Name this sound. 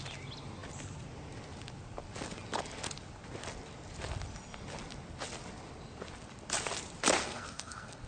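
footsteps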